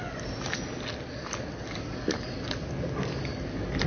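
A wooden spatula stirring leafy greens in a pot of boiling soup, with scattered light clicks and knocks.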